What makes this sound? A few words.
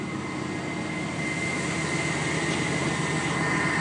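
machine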